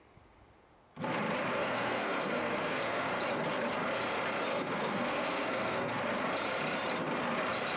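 Chrysler industrial 218 flathead six being cranked over by its starter, starting about half a second in and running steadily. This is a dry compression test, and the cylinder under test builds only a low 60 psi.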